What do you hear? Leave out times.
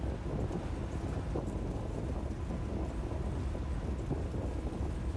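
Diesel bus engine and road noise heard from inside the driver's cab while under way at speed: a steady, loud low rumble.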